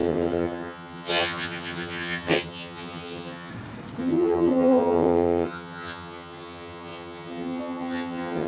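Kitten meowing: long drawn-out meows that rise and then fall in pitch, about three of them. Between the meows comes a short pulsing hiss and one sharp spit.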